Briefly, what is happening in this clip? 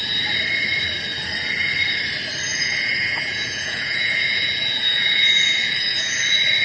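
Tropical rainforest morning chorus of insects, cicadas and birds: a constant high-pitched insect drone with a steady pulsing insect call underneath.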